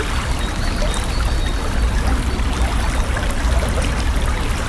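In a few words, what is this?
ambient noise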